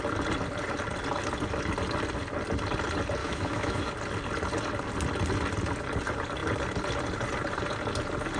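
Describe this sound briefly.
Homemade toy washing machine rinsing: a small motor turning the drum with a steady hum while water and wet clothes slosh inside.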